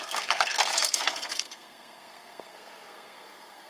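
Hard plastic model-kit parts trees clattering and clicking against each other as they are handled, a quick run of light clicks that stops about two seconds in.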